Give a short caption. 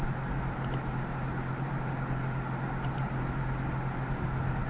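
A steady low hum with an uneven low rumble underneath, swelling and fading.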